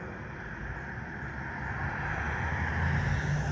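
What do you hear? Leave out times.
Jet noise from an Airbus A321's CFM56-5B turbofan engines as the airliner flies away overhead after takeoff.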